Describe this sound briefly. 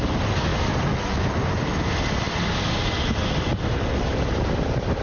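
Two-stroke kart engine running hard.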